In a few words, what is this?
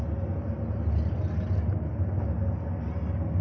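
cable car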